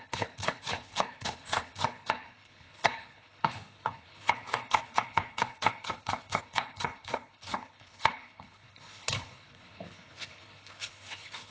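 A chef's knife chopping shallots on a plastic cutting board: a quick, even run of sharp taps about three a second, finely dicing them into brunoise. The taps stop about nine and a half seconds in.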